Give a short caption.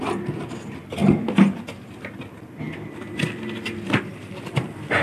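Scattered scratching and rustling in wood-shavings bedding and cardboard as a young African grey parrot chick shifts about in its box.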